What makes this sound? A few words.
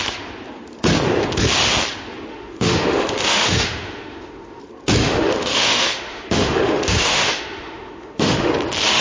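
fireworks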